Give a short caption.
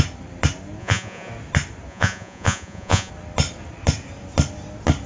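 Wooden stake being driven into the ground with blows from a small hand tool.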